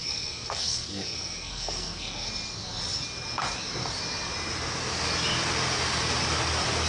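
Water poured from a glass mug into a tray of flour to make batter: a steady splashing hiss that builds from about halfway through. Before it come a few sharp knocks. A faint, evenly repeating high chirp runs behind.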